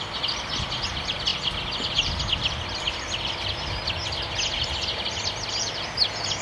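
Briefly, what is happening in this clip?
Outdoor ambience of many birds chirping and twittering without a break over a low rumble, with a few sharp single clicks scattered through.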